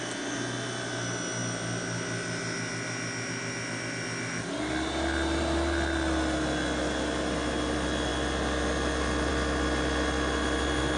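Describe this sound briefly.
Electric high-pressure washer (1600 W, 2600 PSI) motor and pump switched on, running with a steady whine.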